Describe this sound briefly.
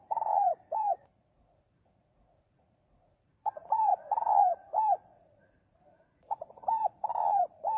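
Female spotted dove cooing.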